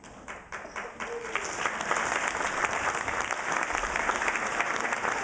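Audience and schoolchildren applauding. It starts with a few scattered claps and swells into steady applause about two seconds in.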